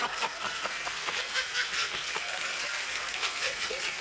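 Audience applauding and laughing right after a punchline, a steady dense patter of clapping.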